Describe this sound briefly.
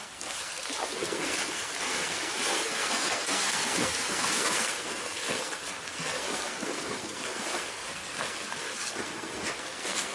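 Choppy harbour water lapping and splashing against the shore in irregular, uneven surges.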